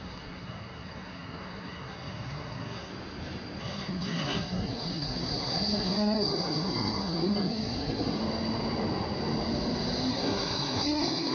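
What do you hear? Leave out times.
Bombardier Flexity 2 low-floor tram running past on curved track, its wheels squealing in a steady high tone that grows louder as it comes close.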